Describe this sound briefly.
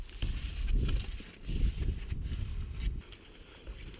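Cross-country skis and poles working on snow as a skier sets off uphill.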